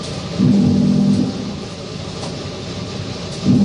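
Corrugated-carton thin-blade slitter scorer machine running with a steady mechanical din. A louder hum lasting about a second recurs about every three seconds, twice here.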